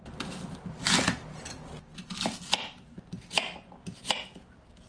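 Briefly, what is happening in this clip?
Food-prep handling sounds: spoons clinking and scraping against a glass bowl and a glass jar of thick Greek yogurt, with stretches of plastic packaging rustling as bags of toppings and granola are handled and spooned into the bowl.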